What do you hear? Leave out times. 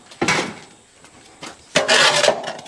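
A shovel scraping across a barn floor, scooping up old wood-chip bedding and manure and tipping it into a plastic garden cart.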